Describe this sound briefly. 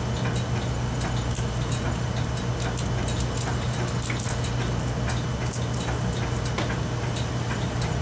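A squirrel gnawing kernels off a corn cob: faint, irregular little clicks over a steady low hum.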